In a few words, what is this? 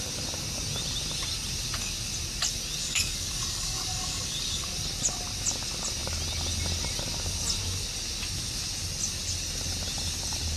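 insects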